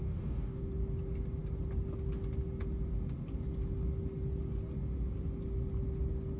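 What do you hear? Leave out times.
Jet airliner cabin noise during taxi: a steady low rumble of the engines at idle, with a constant mid-pitched hum and a few faint clicks.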